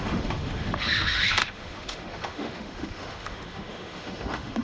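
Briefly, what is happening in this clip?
Wind buffeting the microphone on an open boat at sea, with water noise underneath.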